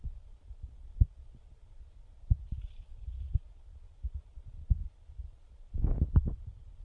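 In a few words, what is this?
handling noise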